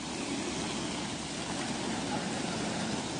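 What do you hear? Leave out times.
A large plastic tarpaulin rustling as it is dragged across asphalt, over a steady low rumble of wind on the microphone.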